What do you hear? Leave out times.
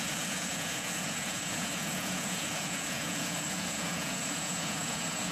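Pilatus PC-12 NGX single-engine turboprop (Pratt & Whitney PT6E) taxiing past: steady propeller and turbine noise with a high whine that rises.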